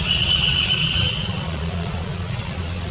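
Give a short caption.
Outdoor ambience with a low steady rumble.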